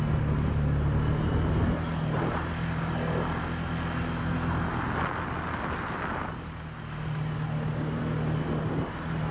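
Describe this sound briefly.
Quad bike (ATV) engine running steadily under throttle as it drives across soft sand.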